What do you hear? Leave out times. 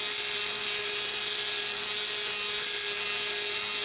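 Dremel flex-shaft tool-post grinder running steadily, its small stone grinding the inside bore of an ER32 collet chuck: a steady tone under a hissing grind. It is a light truing pass of about two ten-thousandths of an inch.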